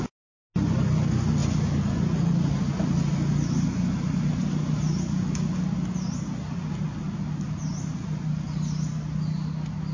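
Outdoor ambience: a steady low rumble of distant road traffic, cutting out for about half a second just after the start. Through the middle, short high bird chirps repeat about once a second.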